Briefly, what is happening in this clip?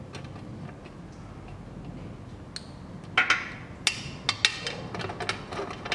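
Irregular sharp metallic clicks and clinks from a socket on an extension and bolts against the metal CVT oil pan as the pan is hung on its guide bolts and the bolts are started by hand. The clicks come in clusters, with quieter gaps between them.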